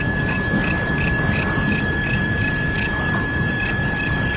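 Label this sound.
insects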